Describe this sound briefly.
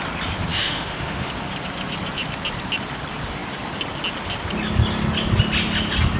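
Outdoor ambience of insects and frogs calling, with a steady high-pitched insect whine.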